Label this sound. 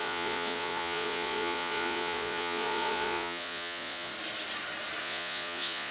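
water tap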